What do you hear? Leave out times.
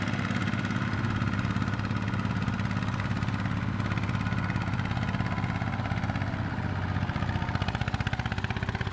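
Single-cylinder diesel engine of a two-wheel walking tractor running steadily under load as it hauls a loaded trailer through mud.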